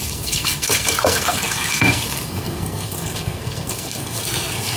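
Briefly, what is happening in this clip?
Tap water running into a stainless steel sink as dishes and a wire mesh strainer are washed by hand, with splashing and occasional clinks.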